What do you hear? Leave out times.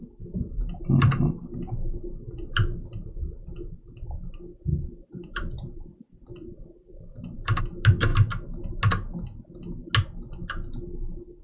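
Scattered clicks of a computer mouse at irregular intervals, some in quick clusters, over a faint steady hum.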